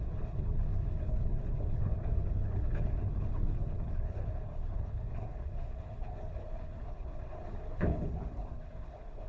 Utena, Lithuania, fence at the dam
contact microphones and geophone on the metallic fence at the flooded dam
Utenos apskritis, Lietuva